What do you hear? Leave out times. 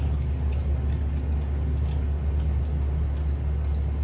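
A young macaque chewing and biting fruit slices: scattered small wet clicks and smacks, over a steady low hum.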